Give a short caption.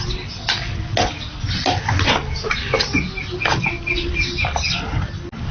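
Metal ladle clicking and scraping against a plastic strainer as chopped watermelon pulp is pressed through it.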